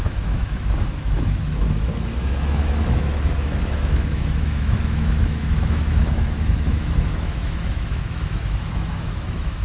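Car driving on a paved residential road: low rumble of engine and tyres with wind noise on the microphone, easing off in the last few seconds as the car slows for a stop sign.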